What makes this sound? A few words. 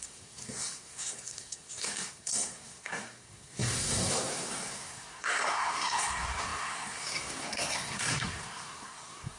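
water tap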